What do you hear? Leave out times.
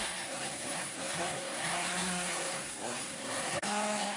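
Petrol chainsaw cutting into a wooden log, its engine revving up and dropping back again and again.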